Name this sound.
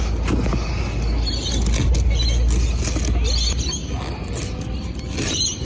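side skirt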